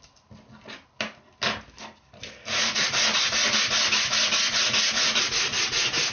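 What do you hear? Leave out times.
Rusty steel pocket-knife parts being scrubbed with a hand wire brush and rubbed with a sanding block on a wooden bench: fast back-and-forth rubbing strokes in several bursts, with short pauses between them.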